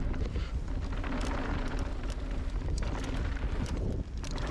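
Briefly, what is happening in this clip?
Wind buffeting the camera microphone on a mountain bike riding fast down a dry dirt trail, with tyres rolling over loose dirt and gravel and many sharp clicks and rattles from the bike.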